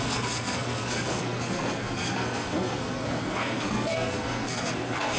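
Wire whisk stirring flour into melted butter in a stainless steel sauté pan to make a roux: a steady scraping swish with scattered light clinks of the whisk on the pan, over a steady low hum.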